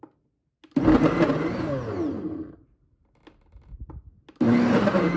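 Ninja Foodi Hot & Cold Blender pulsed twice, each pulse about two seconds of motor and blade noise starting abruptly, the second about four and a half seconds in: the blades chopping frozen strawberries into a thick cream-and-milk ice cream base.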